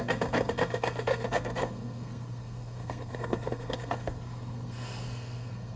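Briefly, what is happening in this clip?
A plastic spudger scraping and rubbing along the glued edge of a laptop screen panel, working at the adhesive.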